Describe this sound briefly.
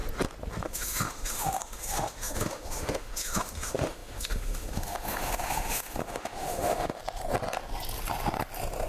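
Crushed freezer ice being bitten and chewed close to the microphone: a dense, unbroken run of crisp crunches.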